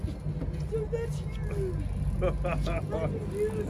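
Fishing boat's engine running steadily, a low rumble, with people talking over it.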